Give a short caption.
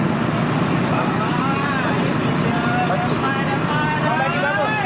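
Steady din of a busy street-food stall.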